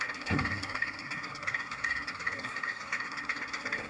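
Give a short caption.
Model train running on an exhibition layout.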